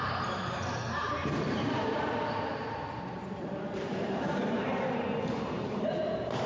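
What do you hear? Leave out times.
Badminton rackets striking a shuttlecock during a rally: a series of sharp hits at uneven intervals, ringing in a large hall, over background voices.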